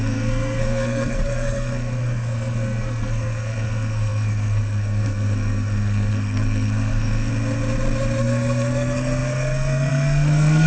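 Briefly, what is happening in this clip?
A Mini's engine running hard on track, heard from on board the car.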